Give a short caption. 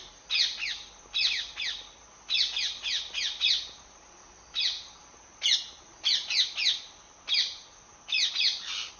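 A flock of parrots calling: shrill screeches repeated in quick clusters.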